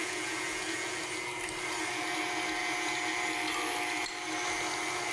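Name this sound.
stand mixer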